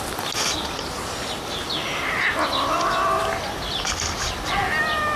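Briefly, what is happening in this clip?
Stray cats meowing: two drawn-out meows.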